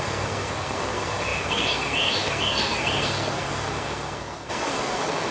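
Steady rushing of the Chattahoochee River running high and fast during a dam water release. A bird calls four quick notes in a row about one and a half seconds in, and the sound breaks off and cuts back in abruptly near the end.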